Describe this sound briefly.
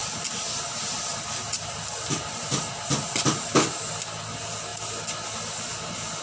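Stick arc welding with a small inverter welder.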